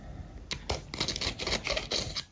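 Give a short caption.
Hand pin vise with a 2 mm twist bit being turned in thin aluminium sheet.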